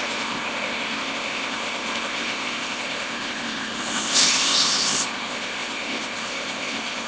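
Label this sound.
belt sander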